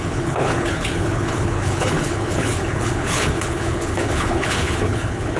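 Bakery workshop sounds while pastry is handled: a steady low hum, with two sharp knocks, about half a second in and near the end, and a few lighter taps between.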